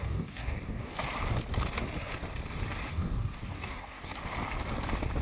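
Wind buffeting the microphone over the rumble of mountain-bike tyres rolling across a loose, stony trail, with scattered clicks and rattles from stones and the bike.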